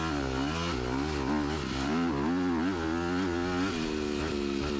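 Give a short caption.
2021 Honda CRF250R single-cylinder four-stroke engine, fitted with a Yoshimura RS9T titanium exhaust, ridden hard on a motocross track. Its pitch climbs and drops over and over as the rider accelerates through the gears and rolls off the throttle.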